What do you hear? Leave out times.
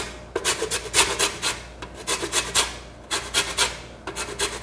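Lime peel being grated on a metal box grater.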